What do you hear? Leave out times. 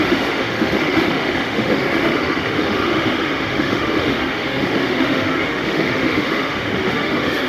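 An electric locomotive passes close by, hauling a freight train of tank wagons.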